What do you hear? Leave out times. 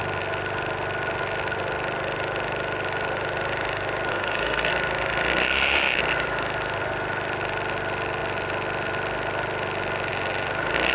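Car engine and road noise heard from inside a moving car.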